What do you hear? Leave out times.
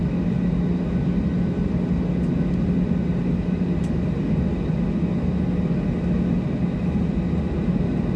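Steady drone inside the cabin of a Boeing 737-700 on the ground, with a strong low hum and fainter higher tones running without change.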